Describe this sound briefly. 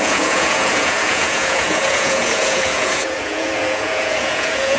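H0-scale model locomotive running on the layout with Silberling coaches.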